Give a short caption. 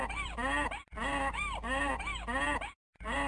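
Donkey braying.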